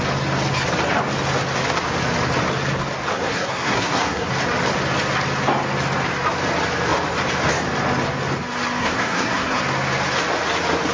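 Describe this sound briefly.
Industrial scrap-metal shredder tearing up a car body: continuous crunching, cracking and screeching of sheet metal being ripped apart, over the machine's low drone that rises and falls as it takes the load.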